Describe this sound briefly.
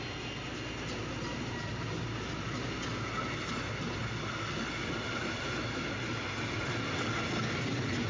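Container freight train passing close by.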